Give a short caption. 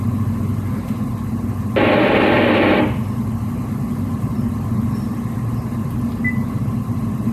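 Steady low machinery hum of a ship's bridge.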